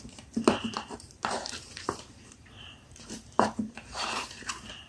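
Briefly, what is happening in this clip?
Metal spoon beating thick gram-flour (besan) jalebi batter in a plastic bowl.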